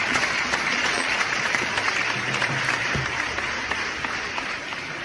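Applause: dense, steady clapping that slowly fades over the last second or two.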